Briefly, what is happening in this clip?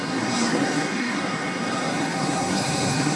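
A slow line of tow trucks passing, engines running.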